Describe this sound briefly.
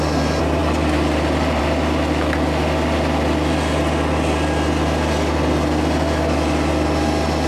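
A small engine running steadily at one constant speed, with no revving, from the mini skidsteer or the log splitter at work.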